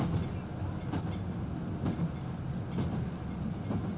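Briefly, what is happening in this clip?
Diesel multiple unit running along the line, heard from the front of the train: a steady drone from the diesel engine and running gear, with the wheels clicking over rail joints.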